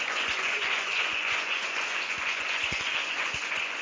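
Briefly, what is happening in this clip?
A roomful of schoolchildren applauding: dense, steady clapping.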